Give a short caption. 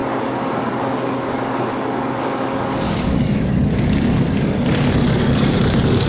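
A steady machine drone with a few steady tones inside a potato harvester's cab.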